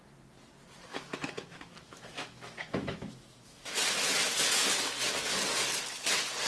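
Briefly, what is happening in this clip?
Tissue paper crinkling and rustling as sneakers are handled in and around a cardboard shoebox, with light knocks and taps.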